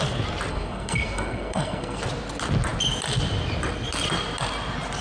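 Table tennis rally: the plastic ball clicks sharply off the players' bats and the table in an irregular back-and-forth, about one to two hits a second.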